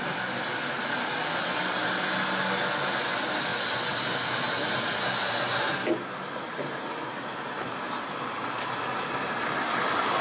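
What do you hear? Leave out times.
Model railway trains running on sectional track.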